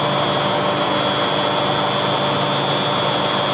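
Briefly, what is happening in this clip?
Beko front-loading washing machine on its spin cycle: a steady motor whine and hum.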